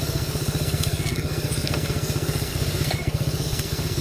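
Aveta Ranger Max cub-style motorcycle's single-cylinder engine running with a steady, rapid firing beat, growing louder and rougher near the end.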